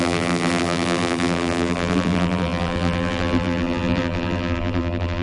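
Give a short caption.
Boeing 737 jet airliner climbing out after takeoff at high thrust, a deep rumble with engine whine falling in pitch as it draws away.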